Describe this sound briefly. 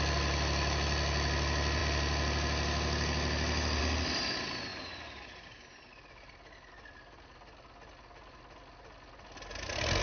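An Iveco 8210.22 inline-six turbodiesel is being revved by hand at the throttle lever. The revs rise and fall repeatedly.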